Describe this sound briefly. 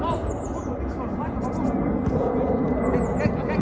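Sideline sound of a youth football match: scattered shouts and calls from players and spectators over a steady outdoor rumble.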